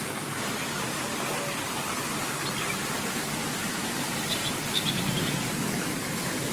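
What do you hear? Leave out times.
Steady rushing of water in a small stream.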